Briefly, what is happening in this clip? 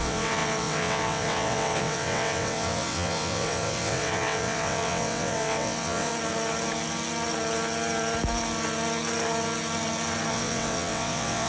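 String trimmer turned vertical and run steadily at high speed, its spinning line cutting a sharp edge into the soil along the lawn.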